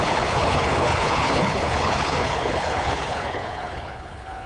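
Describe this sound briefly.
Container freight wagons rumbling and clacking past on the rails.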